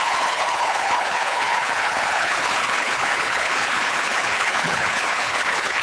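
Studio audience applauding steadily, dying away near the end.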